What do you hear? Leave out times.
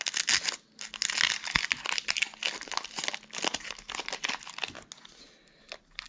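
Foil wrapper of a Pokémon card booster pack crinkling in the hands as it is handled and opened: irregular crackling.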